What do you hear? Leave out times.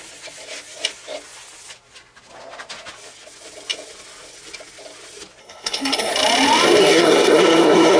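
Light handling clicks and rubbing.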